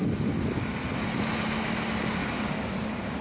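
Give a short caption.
Loud steady engine drone with a low hum running under it.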